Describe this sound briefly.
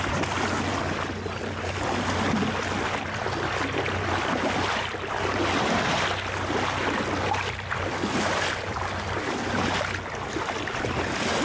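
Boat motor running steadily at low speed.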